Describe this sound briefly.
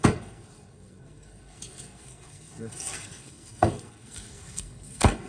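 Cleaver chopping through crispy breaded fried squid onto a plastic cutting board. It gives single sharp knocks at uneven gaps.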